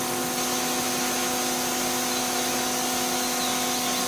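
Steady electrical hum from a sound system, several constant tones over a faint hiss, unchanging throughout.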